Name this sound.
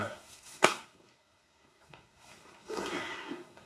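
door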